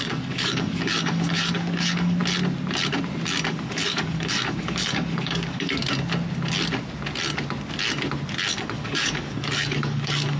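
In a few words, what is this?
ratchet wrench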